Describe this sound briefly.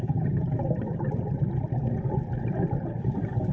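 Scuba regulator breathing underwater.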